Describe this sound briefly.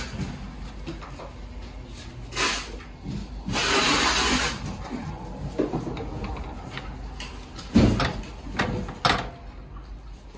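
Clicks, knocks and rubbing from an industrial sewing machine head being handled and adjusted by hand.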